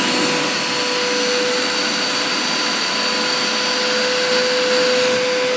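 Hoover Power Scrub Elite carpet cleaner's suction motor running steadily with a steady whine and rush of air, as the hand tool on its hose extracts water and dirt from carpet.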